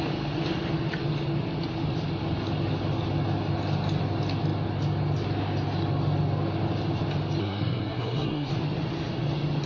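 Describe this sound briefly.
Computer keyboard being typed on.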